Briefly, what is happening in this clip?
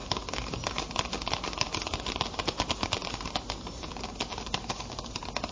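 Fingers tapping quickly on a small hard object: a dense, uneven run of light clicks.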